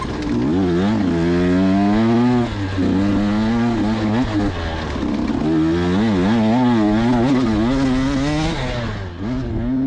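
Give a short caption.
Off-road dirt bike engine revving hard through a wooded race trail. Its pitch climbs and drops over and over as the throttle is opened and shut, with a few brief lulls.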